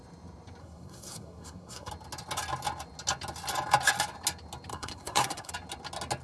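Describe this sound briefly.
Tin snips cutting a galvanized sheet-steel ductwork end cap.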